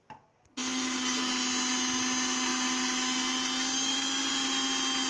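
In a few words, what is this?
mixer grinder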